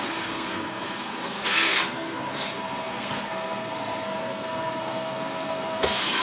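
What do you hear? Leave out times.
Vacuum cleaner running with a steady hiss and whine, its pitch shifting now and then as the nozzle works inside an emptied kitchen drawer, with a few brief louder rushes of air.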